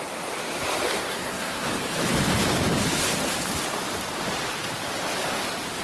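Sea waves breaking and washing into the shallows: a continuous rush of surf, swelling into a louder surge about two seconds in and again at the very end.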